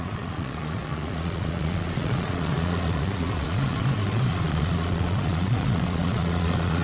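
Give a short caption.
Motor vehicle approaching on a nearby road, its engine and tyre rumble growing steadily louder.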